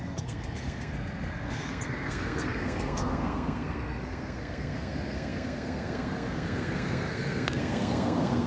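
Steady road traffic noise from passing cars, swelling and fading as vehicles go by.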